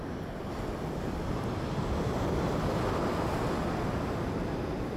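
Sea waves washing on the shore, with wind buffeting the microphone; the wash swells about two seconds in and eases off again.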